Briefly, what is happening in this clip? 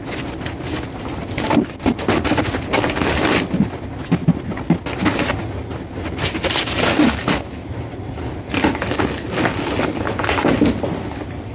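Hard plastic storage containers knocking and clicking as they are set down in a drawer, with bursts of plastic food packets crinkling and rustling as they are packed in beside them.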